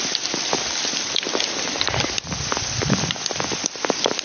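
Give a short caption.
Hail falling: a steady hiss with many sharp clicks of hailstones striking close by.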